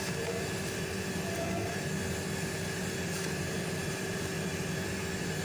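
Steady hiss of a large aluminium pot of rice and water boiling on a gas stove.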